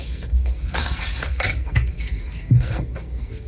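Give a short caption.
Paper scraps rustling and crinkling as they are sorted by hand, with a few light knocks against the table.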